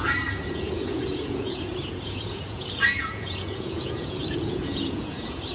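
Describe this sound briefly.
Mixed aviary birds calling.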